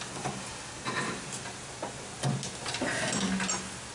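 A few faint metallic clicks and taps, spaced apart, as a chuck key is worked in a metal lathe's four-jaw chuck.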